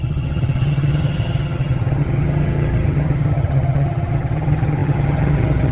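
Honda CBR150R's single-cylinder engine running at low revs as the bike rides slowly, a steady, rapid, even pulsing.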